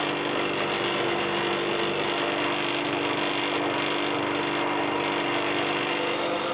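Small bench grinder's motor running steadily with the wheel spinning free, a constant even hum.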